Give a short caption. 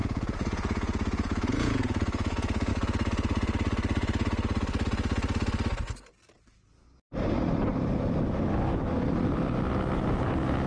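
Four-stroke single-cylinder dirt bike engine running on a trail ride, its revs rising and falling as it accelerates and backs off.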